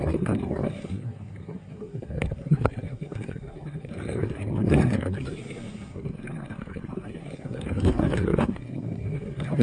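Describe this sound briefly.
Muffled underwater noise picked up by a camera in a waterproof housing.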